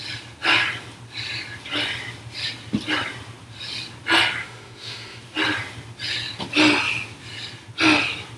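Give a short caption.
A woman's heavy breathing during a dumbbell lunge-and-kick exercise.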